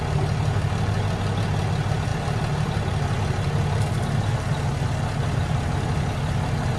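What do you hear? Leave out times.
Large John Deere farm tractor's diesel engine idling steadily.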